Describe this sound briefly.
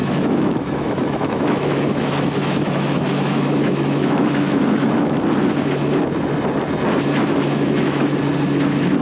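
Bajaj Pulsar N150's 150cc air-cooled single-cylinder engine running flat out at a steady pitch near 9,000 rpm in fifth gear, at its top speed of about 116 km/h. Heavy wind blast rushes over the microphone.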